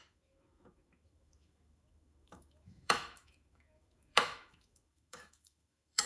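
A metal spoon clinking against a ceramic bowl while stirring raw chicken pieces in egg: a few sharp clinks spaced a second or more apart, the loudest about three, four and a half and six seconds in, with softer taps between.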